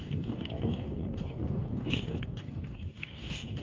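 Wind rumbling on the microphone over open water, with small splashes, drips and clicks as a wet gill net is pulled hand over hand out of the water into a small boat.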